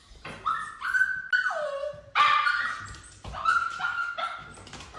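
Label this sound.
puppy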